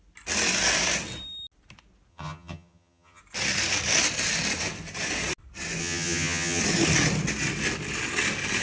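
Alfa Romeo 33TT3 Scalextric slot car's small electric motor whirring as the car runs along the slot track, in several loud passes that start and stop abruptly.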